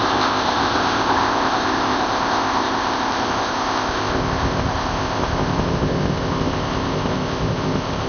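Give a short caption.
Rushing water of a boulder-strewn mountain river pouring through rapids: a loud, steady rush.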